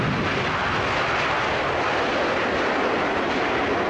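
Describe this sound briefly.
Jet engines of a Boeing 787 airliner on the runway.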